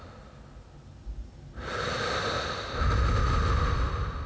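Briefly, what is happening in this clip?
Slow, deep breaths in and out, about four long breaths, each swelling and fading; the third is the loudest, with a heavy rush of air.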